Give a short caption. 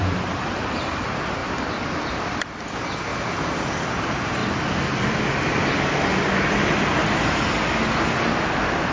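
Steady road traffic noise.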